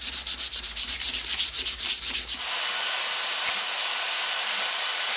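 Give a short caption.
Power-tool shop work.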